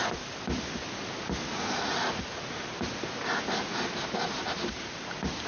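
Chalk tapping and scratching on a blackboard while small marks are drawn: a few sharp taps with brief soft scrapes between them.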